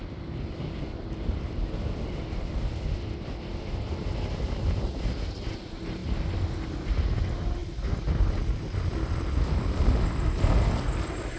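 Jet engines of an easyJet Airbus A320-family airliner running as it rolls along the runway: a steady low rumble that grows louder past the middle.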